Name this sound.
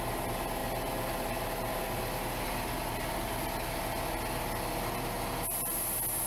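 spray gun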